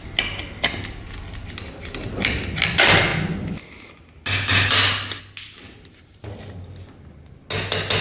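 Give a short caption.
A small handheld power tool with a fine pointed bit buzzing against a small metal plate.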